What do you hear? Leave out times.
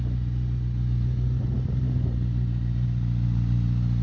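Honda CBR1000RR Fireblade's inline four-cylinder engine idling steadily through a Scorpion aftermarket exhaust.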